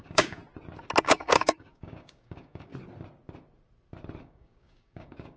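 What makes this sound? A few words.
rifle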